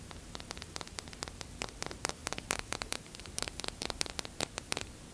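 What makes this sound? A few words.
seashell tapping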